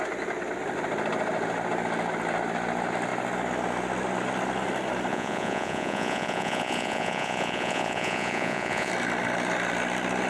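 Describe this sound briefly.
Massey Ferguson 185 tractor's four-cylinder diesel engine running under load as it ploughs through a flooded paddy, with mud and water churning around the wheels.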